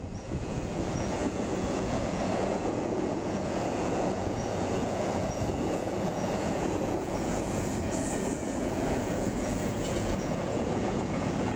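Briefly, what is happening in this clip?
Intermodal freight train passing close by.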